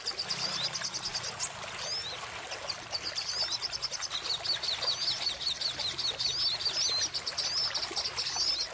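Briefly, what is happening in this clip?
Steady rain falling.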